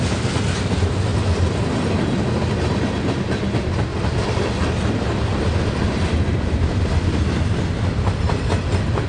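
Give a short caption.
Freight train cars, steel-coil cars and tall open-top cars, rolling past close by: a steady rumble of wheels on rail with rapid clickety-clack of wheels crossing rail joints.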